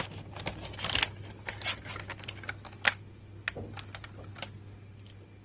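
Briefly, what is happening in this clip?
Cables being handled and connectors plugged into a bare LCD TV controller board: irregular clicks, taps and rustles of plastic and metal plugs and wires, over a steady low hum.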